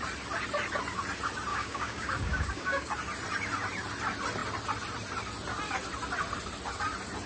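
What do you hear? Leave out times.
A flock of broiler chickens clucking and cheeping continuously, with a faint steady hum from the spinning belt-driven side fan beneath.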